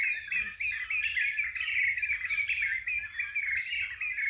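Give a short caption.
Birds chirping and twittering without pause.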